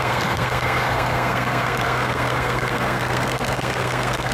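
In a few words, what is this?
crossing barrier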